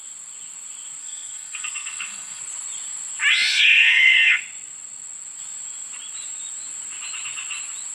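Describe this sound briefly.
Black-naped oriole calling.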